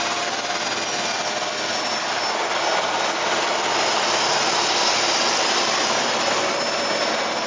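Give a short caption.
Sikorsky S-61N helicopter heard from inside the cockpit: steady turbine whine over rotor and engine noise while it comes in to land on a helideck.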